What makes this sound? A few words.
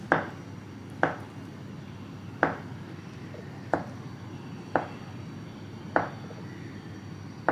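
knife chopping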